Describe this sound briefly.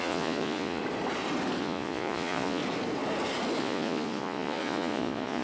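CSX double-stack intermodal freight train rolling past at speed: a steady loud rumble of the well cars with the wheels clacking over the rail joints again and again.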